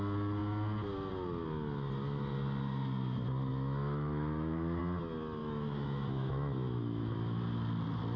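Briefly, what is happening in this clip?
Mini moto engine running under riding.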